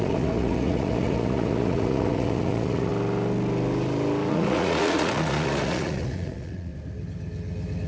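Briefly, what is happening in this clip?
A 1986 Chevy Suburban's 454 big-block V8 running through 3-inch true dual exhaust with Flowmaster-style mufflers joined by a newly fitted H-pipe. It idles and is revved several times, each rev climbing and falling back to idle.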